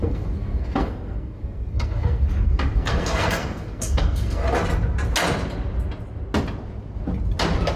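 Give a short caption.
GEDA 2PK construction hoist: its metal door and gate clatter and bang shut several times.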